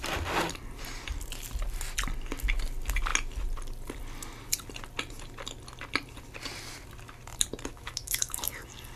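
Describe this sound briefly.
Close-miked chewing and wet mouth sounds of eating soft chocolate cake with caramel sauce and whipped cream: many short, irregular smacks and clicks.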